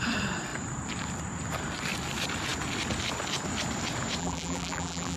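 Footsteps of a person jogging on a paved path, a quick regular pace of about three steps a second that becomes distinct in the second half.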